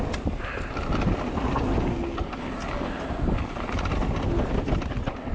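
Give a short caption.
Wind buffeting the microphone as a mountain bike rolls down a dirt trail, with a steady rumble from the tyres and scattered clicks and rattles from the bike over rough ground.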